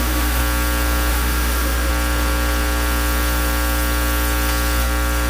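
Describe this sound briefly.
Steady electrical mains hum with a faint buzz, unchanging throughout.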